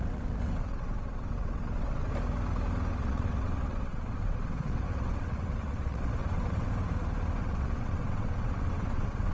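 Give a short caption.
Steady low engine rumble of a motor vehicle running, with no change in pitch.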